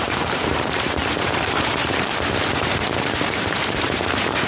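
Rain falling, with individual raindrops ticking close by, over a steady rushing hiss of water from a river in flood.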